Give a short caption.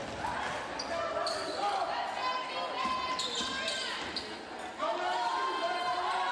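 Basketball game sounds in a school gymnasium: the ball dribbling on the hardwood floor amid overlapping shouting voices of players and spectators.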